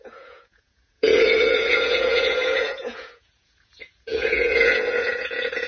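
A woman burping twice, two long burps. The first runs about two seconds from just over a second in; the second lasts about a second and a half near the end.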